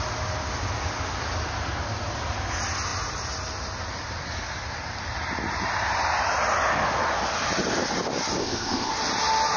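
Boeing 757 jet airliner rolling along a wet runway, its jet engines giving a steady rushing noise with wind buffeting the microphone. The engine noise grows louder in the second half, and a steady whine comes in near the end.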